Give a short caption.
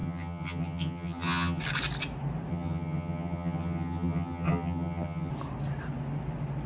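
A steady low hum with scattered light clicks and rustles, and a few sharper knocks.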